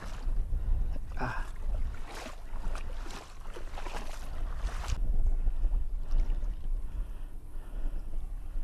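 Wind buffeting the microphone in a low, steady rumble, over water sloshing and splashing around legs wading through shallow water.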